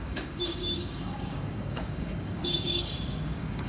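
Steady street traffic rumble with a vehicle horn sounding twice, each a short toot of under a second.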